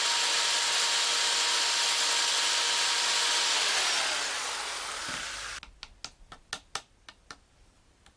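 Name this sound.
jigsaw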